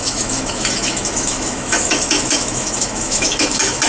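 A steel spoon clinking against metal cookware as ghee is spooned from a small steel bowl into a frying pan: a series of sharp, ringing clinks in uneven clusters.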